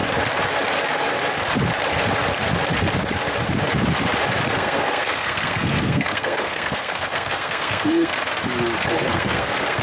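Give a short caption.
Strong wind blowing steadily.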